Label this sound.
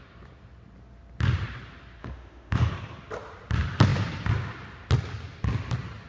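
basketball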